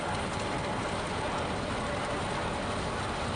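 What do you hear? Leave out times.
Antique farm tractors passing at parade pace, their engines running with a steady mechanical clatter and rattle.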